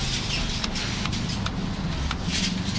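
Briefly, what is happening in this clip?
Cleaver chopping crispy roast pork belly on a wooden chopping block: irregular knocks of the blade through the crackling into the board. A steady low hum runs underneath.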